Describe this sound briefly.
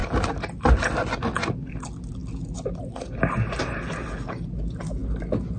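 A person chewing and biting food, with irregular crunches and mouth clicks and a few sharper bites standing out.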